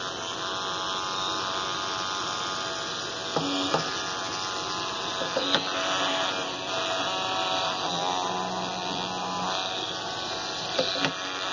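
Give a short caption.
Electric toothbrush running with a steady buzz while a capuchin monkey holds it and mouths the brush end.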